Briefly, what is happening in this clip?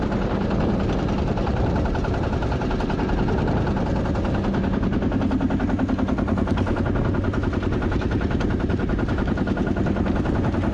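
1958 Lanz Bulldog D2416's 2.6-litre single-cylinder two-stroke diesel engine running steadily with its rapid, even pop-pop-pop beat while pulling a two-furrow mounted plough through the soil.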